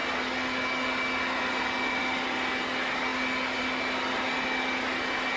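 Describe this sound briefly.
Handheld hair dryer with a comb attachment running on high, a steady rush of air over a motor hum while blowing out braided hair.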